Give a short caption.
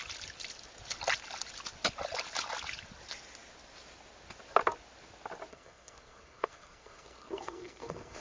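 Bare feet squelching and splashing through wet mud and shallow muddy puddles, in scattered short splashes and clicks.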